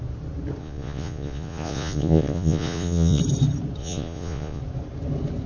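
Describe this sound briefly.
Steady low rumble of wind on the microphone.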